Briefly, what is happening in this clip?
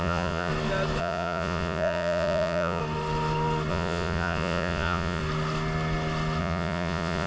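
Motorboat engine running at a steady, even drone under way.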